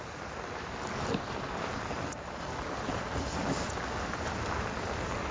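Steady rain falling, an even hiss with a few faint ticks.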